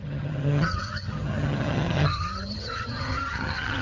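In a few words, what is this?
car tyres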